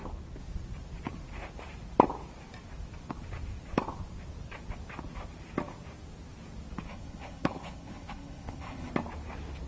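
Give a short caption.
Tennis rally on a clay court.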